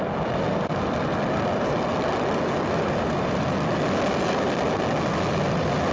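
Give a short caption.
Steady, even rumble of a Soyuz rocket's engines during liftoff and climb, under full thrust.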